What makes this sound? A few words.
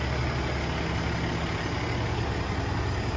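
fire truck engine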